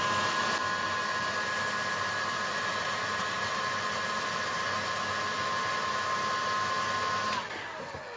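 Hot-air heat gun blowing steadily with a fan whine while it heats a laptop's graphics chip to reflow the solder. About seven and a half seconds in it is switched off, and the blower winds down with a falling pitch.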